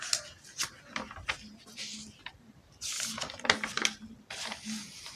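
Paper textbook pages rustling as they are handled and turned, with a few light taps and a longer rustle about three seconds in.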